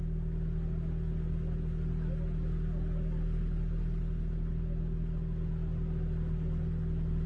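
Motorized bangka's engine running steadily at cruising speed, a constant low drone, with water rushing past the hull.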